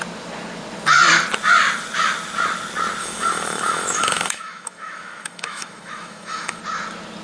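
A corvid calling harshly: loud repeated caws from about a second in. After a sharp click about four and a half seconds in, the calls go on fainter and scattered.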